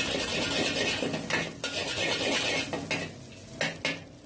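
Long metal spatula scraping and clanking against a large wok as egg and minced carrot are stir-fried over a sizzling hiss. The scraping and sizzle thin out about three seconds in, followed by two sharp clanks of the spatula on the wok near the end.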